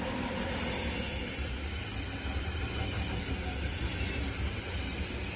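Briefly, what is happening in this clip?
DB Cargo Class 185 electric locomotive hauling a long intermodal freight train of container wagons past at speed.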